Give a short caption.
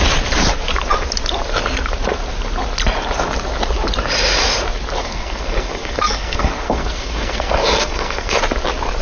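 A person chewing food, with short clicks of chopsticks against a plate and now and then a brief breathy smear, such as blowing on hot food.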